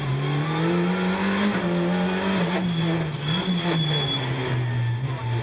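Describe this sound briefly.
Renault Clio 3 rally car's 2.0-litre four-cylinder engine, heard from inside the cabin, running hard under full throttle. Its pitch climbs repeatedly and drops sharply at each gear change or lift for a corner.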